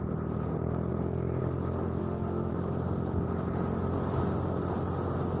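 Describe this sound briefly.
Motor scooter running steadily at cruising speed, its engine drone under a constant rush of wind and road noise.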